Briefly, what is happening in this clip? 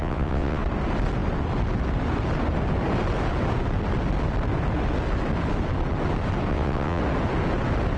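J-2X liquid-hydrogen/liquid-oxygen rocket engine firing steadily on a test stand during a full-duration test: a loud, even rushing noise, heaviest in the low end, that holds without change.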